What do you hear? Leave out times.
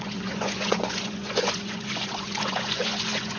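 A dog in a wheeled cart wading through shallow lake water.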